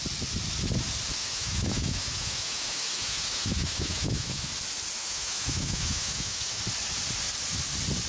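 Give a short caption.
Steady hiss of Tews Falls' water and spray falling from the rock overhang, heard from behind the falls. Irregular low rumbles come and go throughout, from wind and spray buffeting the microphone.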